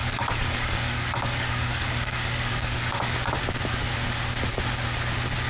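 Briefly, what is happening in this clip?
Computer mouse clicks, about six spread unevenly, each a quick press-and-release pair, over a steady low hum.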